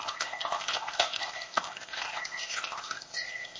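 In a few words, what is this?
liquid pouring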